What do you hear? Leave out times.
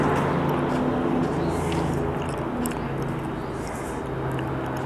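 A steady low mechanical hum over background noise, slowly getting quieter.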